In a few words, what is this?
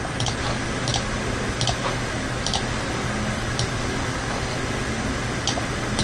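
computer mouse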